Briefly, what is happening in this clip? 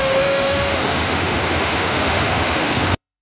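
Waterfall rushing loudly as it pours over rock, with people standing in the falling water.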